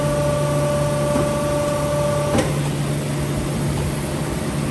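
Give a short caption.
Cookware embossing machine running, its knurled rollers pressing a honeycomb pattern into a metal pot body.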